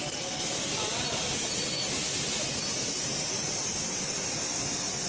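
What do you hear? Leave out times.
Plastic bag cutting machine with film slitting, running: a steady, even mechanical noise with a faint steady tone and no clear rhythm.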